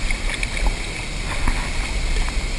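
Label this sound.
fish splashing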